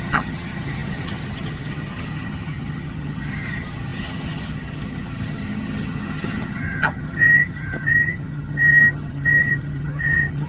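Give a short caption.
Teetar (francolin) calling.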